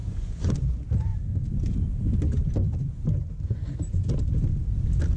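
Wind buffeting the microphone as a steady low rumble, with irregular sharp knocks and clicks from handling on a boat's front deck. The strongest knocks come about half a second in.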